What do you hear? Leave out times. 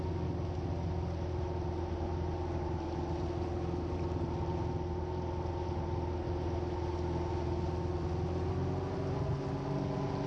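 Jet ski engine running steadily at low speed, with water spraying off the hull.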